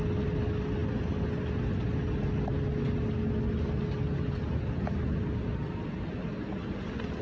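Steady low rumble of outdoor street ambience on a rainy day, with a faint steady hum that fades out about halfway through.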